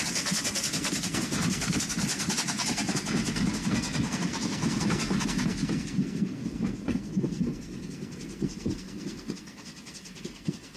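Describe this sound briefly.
Bulleid Battle of Britain class three-cylinder steam locomotive passing under steam with its coaches, a loud mix of exhaust chuffs, steam hiss and wheel noise.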